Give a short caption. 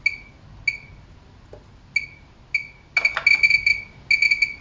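Pripyat RKS-20.03 radiometer beeping for each particle it counts.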